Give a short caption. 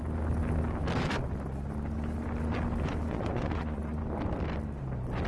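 2008 Polaris RZR 800 side-by-side's twin-cylinder engine running under way.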